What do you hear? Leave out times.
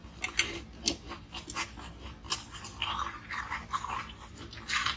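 Close-miked biting and crunching of a frosted block of ice, in irregular bursts of crackly crunches with chewing between bites.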